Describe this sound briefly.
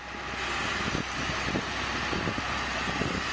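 Massey Ferguson 385 tractor's diesel engine running as it drives, with wind rumbling on the microphone.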